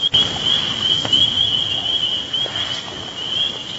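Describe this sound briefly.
A steady, high, pulsing trill from a night chorus of calling animals carries on throughout.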